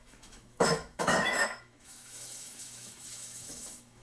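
Dishes knocking and clattering in a kitchen sink, then a kitchen tap running in a steady hiss for the last two seconds.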